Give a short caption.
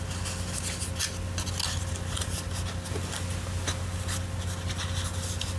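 A sheet of origami paper being folded and creased by hand: scattered crisp crinkles and ticks of paper as the folds are pressed, over a faint steady hum.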